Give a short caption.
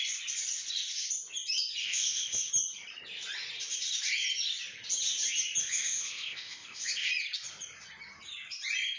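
Many small caged pet birds chirping and chattering at once: a dense, unbroken stream of quick, high calls.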